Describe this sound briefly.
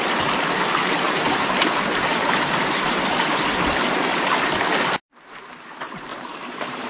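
River water rushing steadily.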